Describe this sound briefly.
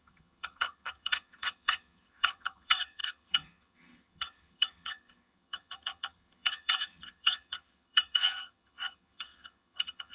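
A metal spoon tapping and scraping against a plate as it stirs and mashes soft cooked rice, in a quick uneven run of clinks. Each clink leaves the plate ringing briefly with a bell-like tone.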